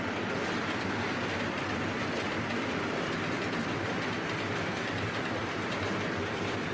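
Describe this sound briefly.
Model trains running on the layout track: a steady rattle of small wheels over the rails, with scattered sharp clicks.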